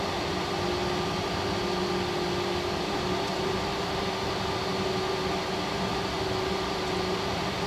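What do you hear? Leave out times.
Steady cockpit noise of a Cessna Citation Latitude business jet on approach: airflow and the hum of its two Pratt & Whitney Canada PW306D1 turbofans, with a low steady tone that wavers slightly.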